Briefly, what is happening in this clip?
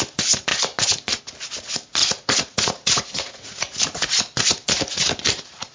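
A deck of tarot cards shuffled by hand.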